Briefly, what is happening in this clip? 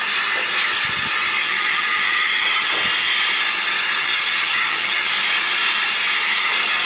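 LMS Jubilee steam locomotive 45690 Leander arriving, with a steady hiss of escaping steam.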